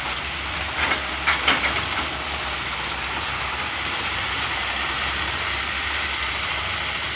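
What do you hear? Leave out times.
Diesel engines of an excavator and several idling farm tractors running steadily together.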